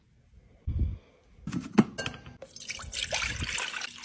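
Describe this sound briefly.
Cooking sounds at a small electric pot of broth: liquid dripping and sloshing, and a metal spoon clinking and stirring against the pot.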